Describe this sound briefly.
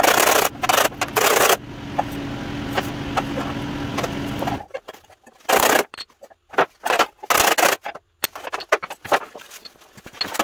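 Hand hammer striking the sheet-steel panel of a 1948 GMC pickup tailgate, sharp metallic blows in quick irregular runs, straightening the bent metal.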